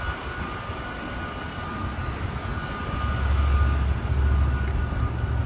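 Outdoor street background noise: a steady low rumble that grows stronger about halfway through, with a faint steady high tone over it.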